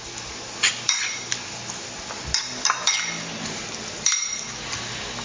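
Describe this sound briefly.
A metal fork tossing sliced cucumber in a soy sauce dressing inside a ceramic bowl: about twenty sharp, ringing clinks of the fork against the bowl at an irregular pace, with a few wet squelches of the slices between them.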